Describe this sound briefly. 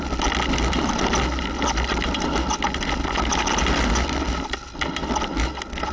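Mountain bike riding fast down a gravel trail, heard from a camera mounted on the bike or rider: wind buffeting the microphone with a heavy rumble, tyres crunching over loose stones and the bike rattling over bumps.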